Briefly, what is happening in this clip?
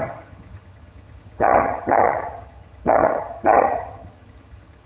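Pug barking in quick volleys of two to five short barks.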